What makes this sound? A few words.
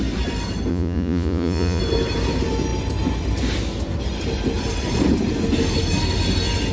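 diesel locomotive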